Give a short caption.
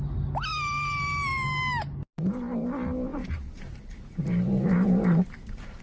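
A kitten's high meow, falling in pitch.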